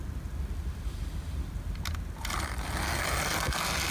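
Playcraft model tank locomotive's small electric motor and gearing running as it moves forward on plastic track, faint at first and getting louder from about halfway in, with a couple of sharp clicks.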